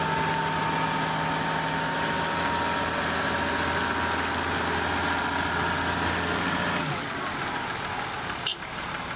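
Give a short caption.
Toyota Land Cruiser engine running steadily at low revs.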